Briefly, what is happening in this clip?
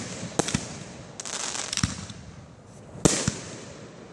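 Aerial firework shells bursting one after another in a professional fireworks display.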